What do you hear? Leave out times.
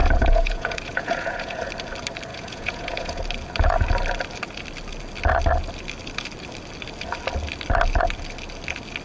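Underwater sound picked up by a speargun-mounted camera: water moving and gurgling, with scattered sharp clicks and a few heavier knocks.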